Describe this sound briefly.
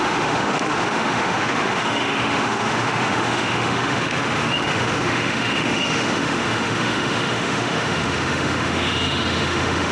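Steady outdoor vehicle rumble from receding traffic, with a few short bird chirps and sharp clicks.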